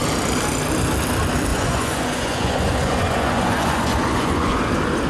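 Steady road noise of a vehicle moving over a rough, broken road, with a heavy low rumble.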